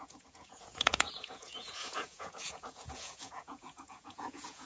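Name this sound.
dog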